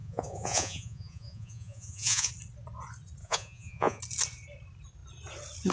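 Scissors snipping through bunches of water celery stems, several crisp cuts at uneven intervals.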